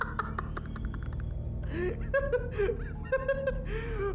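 A man laughing: a quick run of short laugh pulses that tails off within the first second, then, from about two seconds in, a second bout of snickering chuckles.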